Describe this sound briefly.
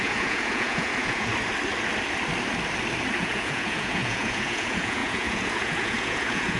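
A small rocky stream babbling steadily as shallow water runs over stones and small riffles.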